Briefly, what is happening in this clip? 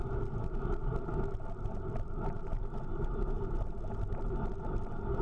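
Steady, muffled wind rush and road rumble on a GoPro mounted on a fixed-gear bicycle's handlebars while riding.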